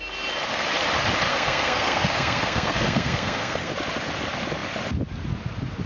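Storm floodwater pouring over a ledge and rushing down a flooded street: a loud, steady rush. It cuts off suddenly about five seconds in, giving way to quieter, uneven outdoor noise.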